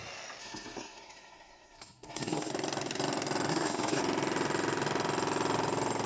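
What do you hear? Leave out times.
Dongcheng electric demolition hammer with a chisel bit pounding and breaking up a hard reinforced concrete floor slab.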